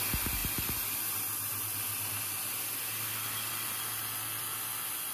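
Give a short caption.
Milling machine spindle running while an end mill cuts into the crown of a V12 engine piston held in a vise.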